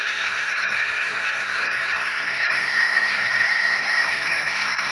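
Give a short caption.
HO scale PRR C-Liner model locomotive and its freight cars running along the track, a steady hissing run noise.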